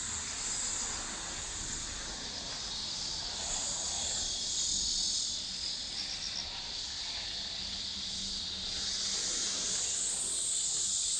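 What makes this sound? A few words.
cicadas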